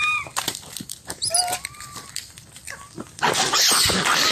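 Animal calls, a few short whining glides that bend up and down, then a loud noisy rush about three and a half seconds in.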